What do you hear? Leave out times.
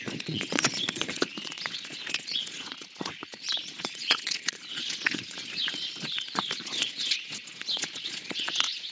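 Small birds chirping and singing, mixed with a dense, continuous crackle of sharp clicks.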